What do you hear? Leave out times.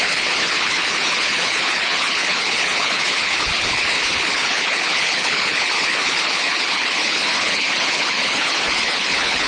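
Heavy rain pouring steadily onto corrugated metal roofs and leafy trees, an even, unbroken hiss.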